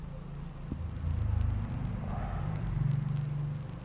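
A low rumble that swells about a second in and eases off near the end, with a few faint clicks.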